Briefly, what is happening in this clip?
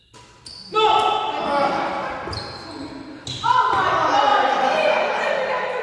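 Badminton rally in a reverberant sports hall: rackets strike the shuttlecock over and over, each hit a sharp crack, some with a short high ping, along with footfalls on the wooden court.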